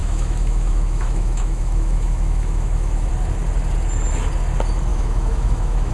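Gas-engined Hyster H5.0FT counterbalance forklift running as it drives slowly past, a steady low rumble with a few faint clicks.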